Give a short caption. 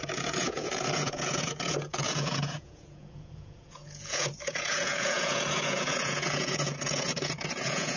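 Metal scraper blade scraping frost buildup off a freezer's inside wall, a run of scratchy, crunching strokes through the ice.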